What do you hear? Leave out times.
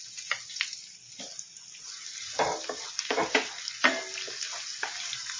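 Butter sizzling as it melts in a nonstick pan, with a wooden spatula knocking and scraping against the pan.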